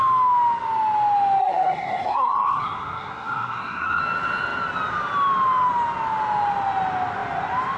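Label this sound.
siren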